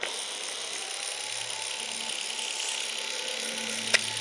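A camera's lens zoom motor running as it zooms in: a steady hissing whir that starts with a click and cuts off abruptly, with a sharp click just before it stops.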